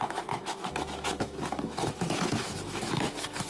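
A cardboard shipping box being opened by hand, with its tape and flaps pulled and the crumpled packing paper inside rustled. It comes as a quick, irregular run of rips, crinkles and scrapes.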